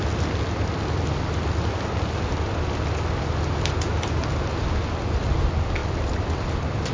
Lipa, Kostanjevica na Krasu, Slovenia - Ice falling from tower
Ice falling down from tv, radio antena tower on mount Trstelj, Slovenia 3.12.2020. In the background you can hear cracking sleet on a bush.
Recorded with Sounddevices MixPre3 II and Sennheiser ME66, HPF60hz.